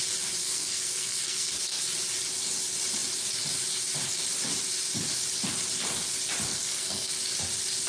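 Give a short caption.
Steak frying in butter in a pan on a gas stove: a steady sizzling hiss with scattered small pops and crackles. A faint steady hum runs underneath.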